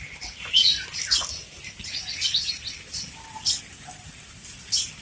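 Small birds chirping faintly: many short, high chirps and calls scattered irregularly, some sliding down in pitch.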